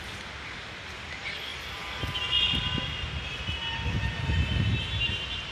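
Busy city-square ambience of traffic: a steady hum, with louder low rumbling from about two seconds in and a high, held tone above it.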